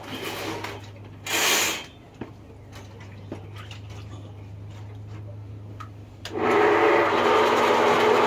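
Ridgid K-60 sectional sewer machine switched on about two-thirds of the way in and running loudly and steadily, spinning its 7/8-inch cable into a drain line suspected to be clogged with grease. Before it starts there is only light handling noise and one short loud noise about two seconds in.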